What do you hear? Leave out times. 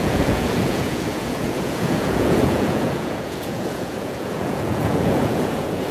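Surf breaking on a sandy beach, with wind buffeting the microphone.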